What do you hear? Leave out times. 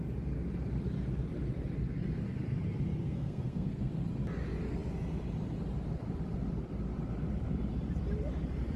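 Steady low rumble of a moving vehicle and the surrounding city traffic of cars and motor scooters.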